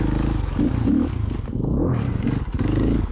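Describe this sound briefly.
Dirt bike engine running hard and steady under load on a trail.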